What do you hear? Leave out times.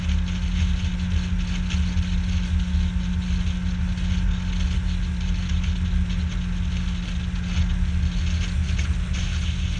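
Outboard motor of an aluminium fishing boat running at a steady cruising speed, a constant drone that does not change pitch, with water hissing along the hull.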